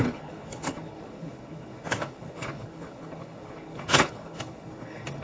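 Scattered light clicks and taps, about half a dozen, the sharpest about three and a half seconds in, over a faint low hum.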